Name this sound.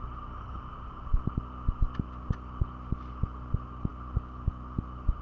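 hum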